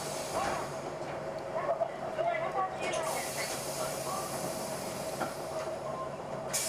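Cabin sound of a 2013 Hino Blue Ribbon II city bus standing still, its four-cylinder diesel idling: a steady low hum with a constant whine over it, and a brief hiss about six and a half seconds in.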